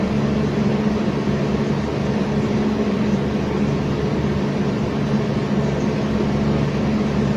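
Steady machine hum: a low drone with a band of even noise above it, unchanging throughout.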